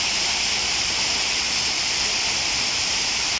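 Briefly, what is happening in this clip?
Park fountain: dandelion-shaped spray heads and frothing jets giving a steady rushing hiss of water splashing into the basin.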